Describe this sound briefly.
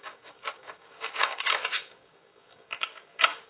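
Small screwdriver undoing screws in a laptop's plastic bottom cover, with hands handling the plastic case: irregular clusters of clicks and scrapes separated by short pauses.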